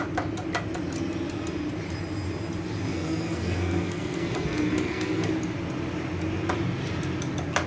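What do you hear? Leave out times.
Hand wire whisk beating pancake batter in a bowl, a steady run of quick clicks and scraping as the wires hit the bowl's sides.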